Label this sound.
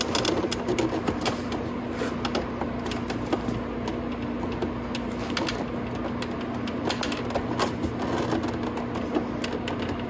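fairing clips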